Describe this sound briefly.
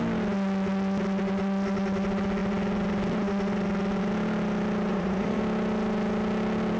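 Motor and propeller of an FPV model aircraft, heard through its onboard camera: a loud, steady hum with overtones whose pitch wavers with the throttle.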